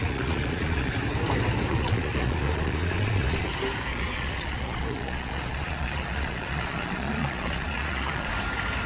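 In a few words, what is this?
street ambience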